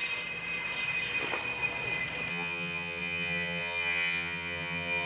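Sukhoi Su-27's twin jet engines running with a steady high whine, several held tones over a rushing hiss.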